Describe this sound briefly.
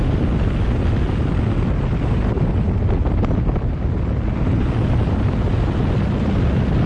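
Car driving along a road: a steady, loud low rumble of wind buffeting the microphone mixed with road and engine noise.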